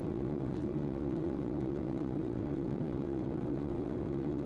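Steady cabin noise inside a Boeing 737-800 during descent: the CFM56 engines' drone mixed with the rush of air past the fuselage, heard as an unchanging low hum.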